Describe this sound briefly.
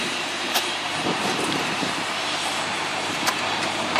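John Deere mini excavator running steadily as it digs.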